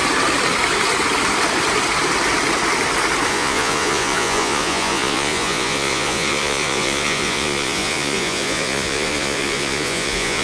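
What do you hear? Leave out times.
Koi pond waterfall: water spilling steadily over a small rock cascade into the pond.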